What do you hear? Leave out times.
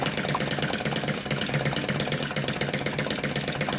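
Model Lanz Bulldog flame-eater engine running steadily with a fast, even clatter, belt-driving a model Stuart oil field pump and a small generator.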